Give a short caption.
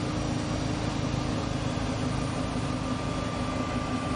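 Electric core drill running steadily under load while a diamond bit cuts core samples out of shotcrete test panels.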